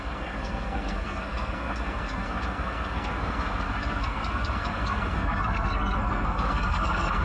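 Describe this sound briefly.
Indian Railways diesel locomotive hauling a passenger train, its engine growing steadily louder as it approaches.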